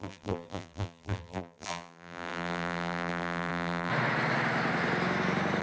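A quick run of sharp knocks, about four a second, stops about two seconds in. A Mercedes-Benz garbage truck's diesel engine then starts running steadily with a low hum.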